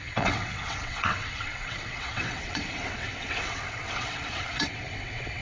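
Raw chicken pieces cooking in oil in a non-stick pot with a faint sizzle, and four light clicks and knocks of a wooden spoon against the pot as the chicken is stirred, the sharpest a little under a second in.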